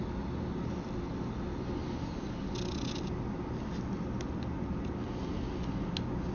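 Steady low background rumble, with a short hiss about three seconds in and a few small ticks after it.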